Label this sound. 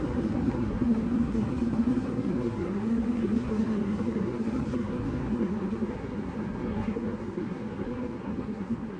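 commuter train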